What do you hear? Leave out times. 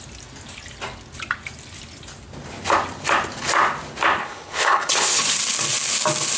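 Cooking sounds. A few sharp clinks come first.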